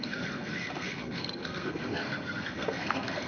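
Shallow water sloshing and wind on the microphone while a hooked bluefish is fought on a spinning rod, with a loud splash near the end as the fish thrashes at the surface.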